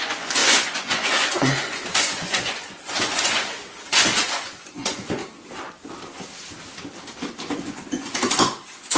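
Paper and cardboard rustling and scraping as a boxed gift is pulled out of a gift bag and handled, in irregular surges with a sharper burst near the end.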